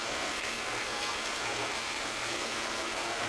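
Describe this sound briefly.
Steady rain falling: a constant hiss with scattered single drops ticking through it.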